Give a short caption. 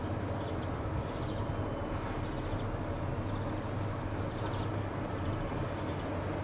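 Outdoor ambience: a steady low rumble with small birds chirping again and again, and a few faint clicks.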